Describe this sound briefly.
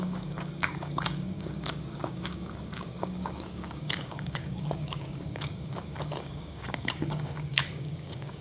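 Close-miked chewing and biting of a crispy KFC burger, with irregular crunches and sharp wet mouth clicks running throughout.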